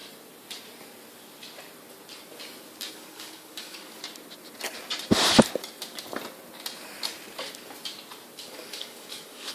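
A dog moving about close to the microphone, with scattered small ticks and mouth smacks. About five seconds in there is a loud bump and rustle as its furry face presses against the microphone.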